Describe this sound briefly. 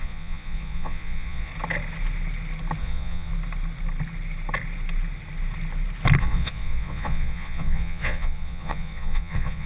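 Wind rushing over a microphone on a camera mounted to a hang glider's wing in flight.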